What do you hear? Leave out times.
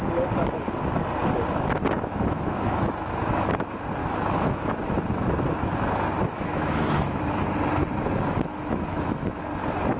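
Motorcycle riding along a highway at a steady pace, its engine running under loud, steady wind rush on the mounted camera's microphone.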